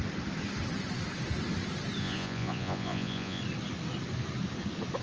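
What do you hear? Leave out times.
Roosters giving a few soft clucks while they forage, over high chirps and steady background hiss.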